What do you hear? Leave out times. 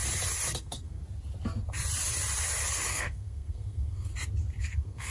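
Beeswaxed sewing thread drawn through a hand-sewn Coptic binding as a link stitch is pulled, giving a soft rasping hiss in three long draws with a few light clicks between them.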